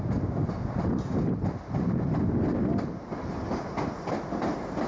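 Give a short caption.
A train's wheels clattering over rail joints and pointwork as it passes.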